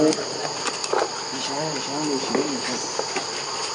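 A baby macaque giving short, arching whimper calls: a couple at the start and a run of about four around the middle, over a steady high-pitched drone of insects.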